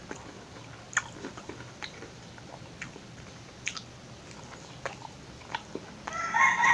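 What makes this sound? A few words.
rooster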